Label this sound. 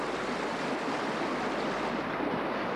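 river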